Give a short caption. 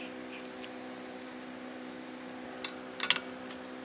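Sharp metallic clicks and clinks of hand tools on a turbocharger's compressor wheel as its left-hand-thread nut is tightened on the shaft.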